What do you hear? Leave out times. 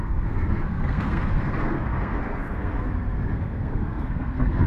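Renfe class 253 electric locomotive hauling a container freight train past.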